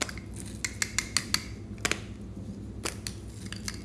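Sharp plastic clicks from opening and handling small plastic lipstick tubes: a quick run of clicks, a single click about halfway, then another run of clicks near the end.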